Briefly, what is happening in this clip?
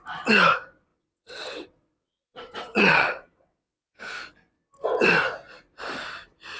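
A man breathing hard through seated cable rows.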